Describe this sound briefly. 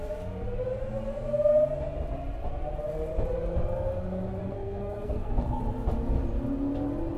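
Tokyu 9000 series Hitachi GTO-VVVF inverter and traction motors accelerating the train from a stop: a cluster of rising whines that step to new pitches each time the inverter changes modulation mode. Wheels rumble on the rails underneath, heard from inside the passenger car.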